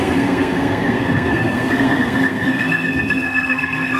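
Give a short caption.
Electric-hauled passenger train pulling in along a station platform, its coaches rolling past with a steady rumble. High wheel and brake squeals come and go over it as the train slows to a stop.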